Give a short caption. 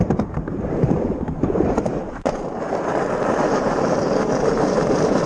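Small wheels rolling over paving stones and a pump track, clattering with rapid knocks.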